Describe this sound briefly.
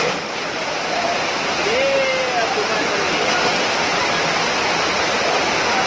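Floodwater rushing down a street, a steady loud rush of fast-flowing water. Faint voices of people come through now and then.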